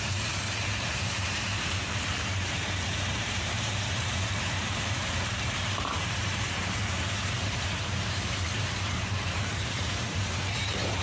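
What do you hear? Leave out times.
Wild boar meat and asparagus sizzling in a hot wok while being stir-fried, a steady hiss.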